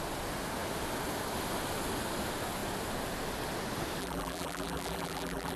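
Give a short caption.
Small surf waves washing onto a sandy beach: a steady, even hiss.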